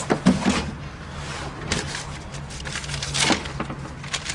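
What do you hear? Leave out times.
Things being rummaged through and moved about on a shelf: a string of knocks, clunks and rustles.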